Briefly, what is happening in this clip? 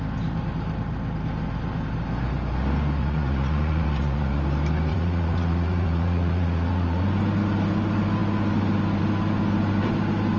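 Tractor diesel engine running steadily.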